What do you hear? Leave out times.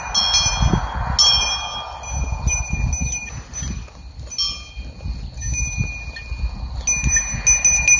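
Bells on a grazing goat herd ringing and tinkling irregularly as the goats move and feed, several clear tones over one another.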